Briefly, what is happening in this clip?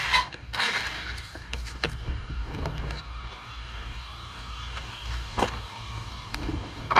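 Losi Baja Rey RC trophy truck's brushless motor on a 3S LiPo whining as it is throttled.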